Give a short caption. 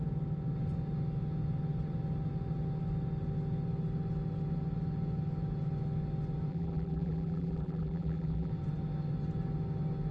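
Steady cabin drone inside an Airbus A319 airliner moving on the ground with its jet engines at idle: a constant low hum with a few faint steady tones above it.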